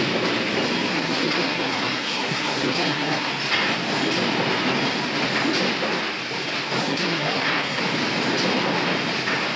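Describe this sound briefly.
Planet G Creaser Gold programmable creasing machine running as printed card sheets are fed through and creased.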